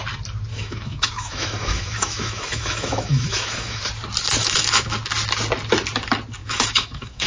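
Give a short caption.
Close eating sounds from fried chicken wings and boiled crawfish.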